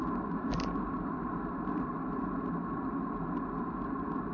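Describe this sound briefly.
Steady rushing noise of a moving bicycle ride, wind and tyres, picked up by the camera's own microphone.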